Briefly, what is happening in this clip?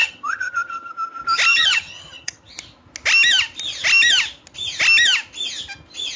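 Alexandrine parakeets calling.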